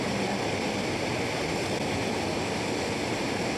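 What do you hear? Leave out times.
Small river waterfall rushing steadily into a pool: an even, unbroken wash of falling water.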